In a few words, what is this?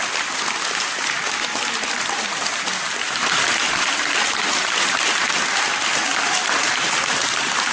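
applause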